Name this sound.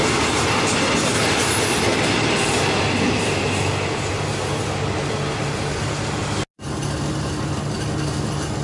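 passenger train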